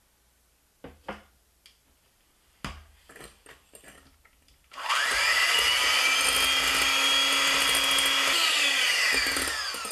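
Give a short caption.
Electric hand mixer whipping egg whites and sugar into meringue in a glass bowl. A few knocks come first.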